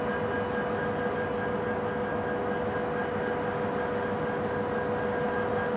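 Quadcopter drone's propellers humming steadily at an unchanging pitch.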